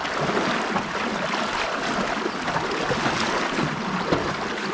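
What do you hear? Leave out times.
Shallow creek water splashing and rushing steadily, with many small irregular splashes from wading through it.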